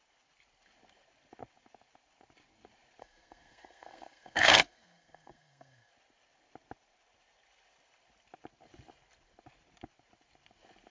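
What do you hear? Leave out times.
A kayak and paddle moving through a creek riffle: scattered knocks and taps of paddle and boat.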